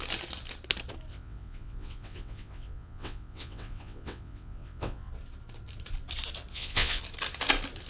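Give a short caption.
Hockey card pack wrappers being torn open and crinkled.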